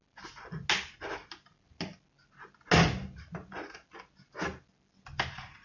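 Light knocks and clicks of a plastic laptop case being handled on a wooden desk, the loudest knock about three seconds in.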